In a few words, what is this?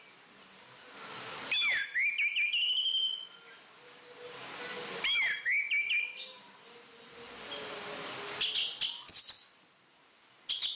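songbird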